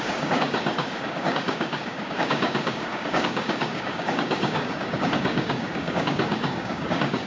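Heavily loaded coal train of steel hopper wagons rolling past close by at speed, the wheels clattering over the rail joints in a fast, dense clickety-clack.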